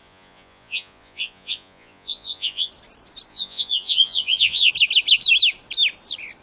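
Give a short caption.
Male house finch singing.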